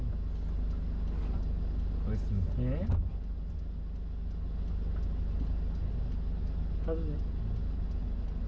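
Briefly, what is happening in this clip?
A manual truck's engine idling steadily, heard from inside the cab.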